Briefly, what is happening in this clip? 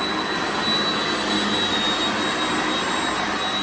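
Sanitaire SC-679K commercial upright vacuum cleaner running on shag carpet with a steady high motor whine.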